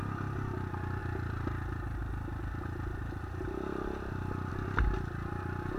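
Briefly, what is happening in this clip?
A 125cc pit bike's engine running while the bike rides over a rough dirt trail, with clattering and knocking from the bike over bumps and rocks.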